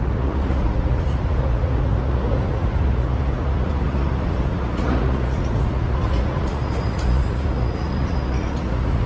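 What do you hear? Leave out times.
Steady city traffic and engine rumble, low and continuous, with a few faint knocks and clicks.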